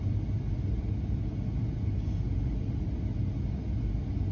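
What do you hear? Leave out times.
Steady low rumble of engine and airflow noise inside the cabin of a Boeing 737-900ER, with a faint high whine above it.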